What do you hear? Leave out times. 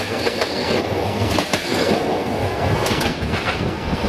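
Diesel locomotive 64-0974-7's air horns played in a long show of short and held blasts, with pitch wavering between notes.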